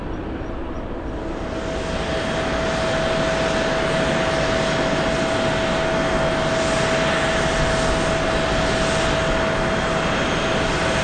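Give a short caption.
Boeing 777-300ER's GE90 jet engines at takeoff thrust: a deep rumble that slowly fades as the airliner climbs away.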